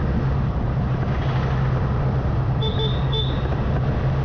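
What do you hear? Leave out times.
Motorcycle engine running steadily at cruising speed, with wind and tyre noise from the road. A few short high beeps, some of them doubled, come now and then.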